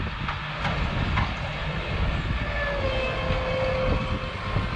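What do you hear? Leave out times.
Claas Jaguar self-propelled forage harvester and a Massey Ferguson tractor with forage wagon running together as the harvester chops alfalfa and blows it into the wagon: a steady heavy machinery drone.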